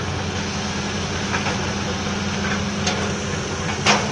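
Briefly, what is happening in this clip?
Heavy dump truck's diesel engine running steadily.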